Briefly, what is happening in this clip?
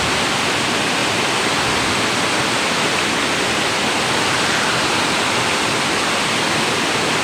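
Shallow rocky stream rushing over stones, a steady rush of water.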